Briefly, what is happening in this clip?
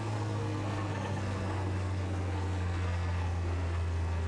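Helio Courier's Lycoming GO-480 geared six-cylinder engine and propeller running steadily, heard from inside the cabin.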